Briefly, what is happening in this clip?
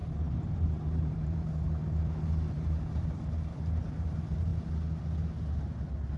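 Kubota DC-70 rice combine harvester running steadily while cutting rice, its diesel engine and threshing machinery making an even, low hum.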